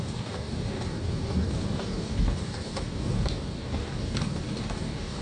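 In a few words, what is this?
thunderstorm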